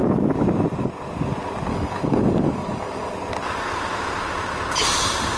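Wind buffeting the camcorder microphone in irregular gusts, with a brief sharp hiss about four and a half seconds in.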